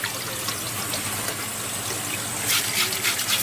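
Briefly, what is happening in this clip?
Water running from a sink tap and splashing over a parrotfish as hands rinse it.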